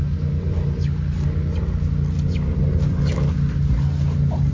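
Steady low machine hum, like a motor running, with a few faint clicks over it.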